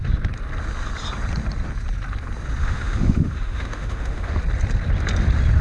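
Wind buffeting a GoPro Hero 5 Black's microphone as a mountain bike rolls down a dirt trail, a steady low rumble of wind and tyres on dirt. A few dull thumps and faint rattling clicks come through along the way.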